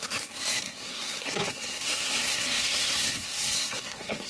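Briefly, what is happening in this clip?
Plastic packaging bag crinkling and rustling as a wrapped part is pulled out of a cardboard box, with a couple of sharp knocks.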